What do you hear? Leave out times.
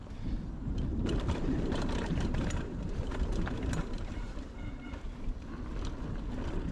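Mountain bike being ridden over a dirt trail: tyres rolling and crunching on the ground and the bike rattling over bumps, with wind rumbling on the microphone. The noise swells and eases several times as the rider speeds up and slows down.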